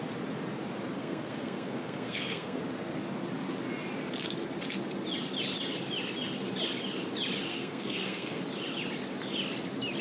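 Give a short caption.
Leaves and branches rustling and crackling as howler monkeys climb and feed in a tree.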